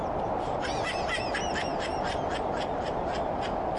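Someone laughing in a quick run of short bursts, over a steady low background rush.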